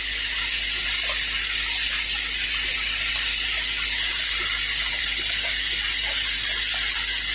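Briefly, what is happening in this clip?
Kimchi sizzling in a frying pan as its juice cooks off: a steady hiss with scattered small pops.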